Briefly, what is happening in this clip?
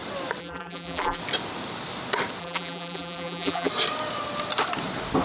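A cleaver chopping through a boiled chicken on a chopping board: several sharp chops at uneven intervals. A steady high insect drone runs underneath.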